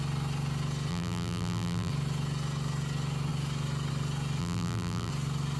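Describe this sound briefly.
Small stationary engine driving a woodworking machine at a sawmill, running with a steady loud drone under a dense cutting and rushing noise that changes several times as a plank is passed across the table.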